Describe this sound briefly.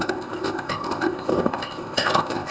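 Wire balloon whisk beating instant coffee, sugar and hot water in a glass bowl, its metal wires rapidly clinking against the glass. The mixture is still thin and liquid, early in the whipping before it turns fluffy.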